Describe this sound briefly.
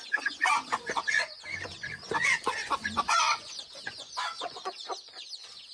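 Chickens clucking.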